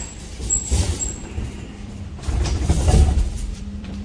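A sheeted hospital trolley being pushed into a steel lift, its wheels and frame rumbling and knocking loudest past the middle. Three short, high beeps sound in the first second.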